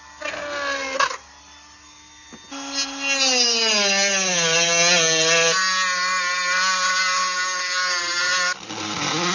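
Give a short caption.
Cordless Dremel rotary tool with a cutoff wheel cutting a round hole through a truck camper's wall: a high motor whine that stops and starts several times, its pitch sagging as the wheel bites into the wall and rising again as it frees up.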